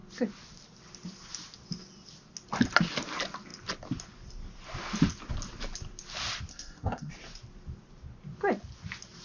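Young Doberman pinscher up at a person's hands for a reward, making a run of soft snuffling, mouthing and clicking noises for about five seconds from about two and a half seconds in.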